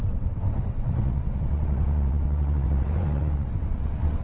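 Scania 112 truck's diesel engine, an 11-litre straight-six with a straight-through exhaust, running under load as the truck pulls away in a low gear, heard from inside the cab. Its low, steady engine note fills the cab.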